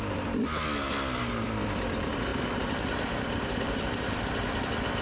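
Dirt bike engine running steadily, with its pitch sweeping about half a second in.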